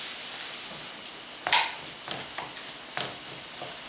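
Ground beef, corn and peppers sizzling in a skillet over a gas burner while a slotted spatula stirs and scrapes the pan. There is a steady frying hiss, with a few sharp scrapes of the spatula against the pan; the loudest comes about halfway through.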